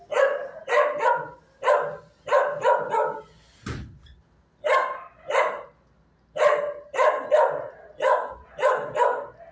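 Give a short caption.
Dog barking in a shelter kennel: about eighteen sharp barks in quick runs, with short pauses between the runs.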